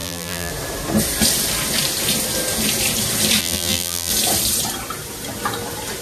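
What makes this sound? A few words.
water faucet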